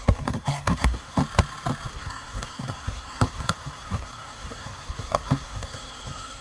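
Diesel fire engine idling steadily, with scattered sharp clicks. For the first second and a half a low pulsing sound repeats about twice a second over it.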